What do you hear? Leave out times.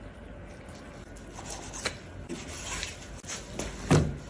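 Black-gloved hands handling thick raw beef steaks on a wooden cutting board: rubbing and light taps of glove on meat.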